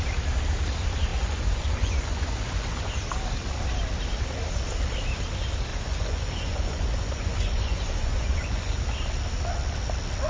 Bird 3+Stream
Stereo recording in a farm on iPhone SE with Zoom iQ5 and HandyRec. App.
ambience, farm, field-recording, hong-kong, nature